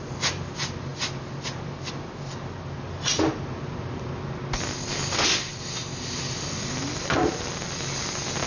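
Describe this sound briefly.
Pneumatic cylinders cycling the motor head of a drill press on a test cycle. First come a few sharp knocks and clicks.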